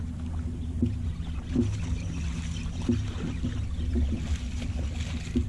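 A hooked bass splashing and thrashing at the surface beside an aluminium jon boat as it is reeled in, loudest from about halfway through. Under it runs a steady low hum, with a few sharp knocks on the boat in the first half.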